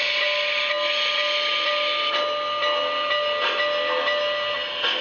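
Onboard sound system of a model Norfolk & Western J steam locomotive: a long, steady whistle chord over steam hiss that cuts off near the end. Slow chuffs begin about halfway through as the engine starts to pull away.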